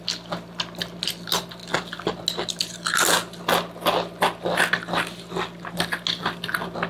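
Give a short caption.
Close-up eating sounds of people chewing sauced pasta and noodles, with frequent small wet clicks of the mouth.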